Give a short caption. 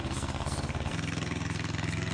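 Cub Cadet 129D garden tractor's Yanmar diesel engine running steadily with an even, fast pulse while pulling a trailer loaded with walnut logs.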